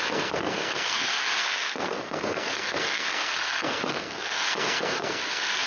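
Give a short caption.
Zena Crackling Willow, a 30-shot fan-shaped fireworks cake, firing its shots in quick succession. Repeated launch reports sit under a dense, continuous crackle from the crackling willow effects.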